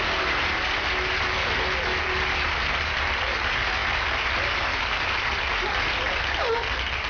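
Studio audience applauding steadily, easing off a little near the end.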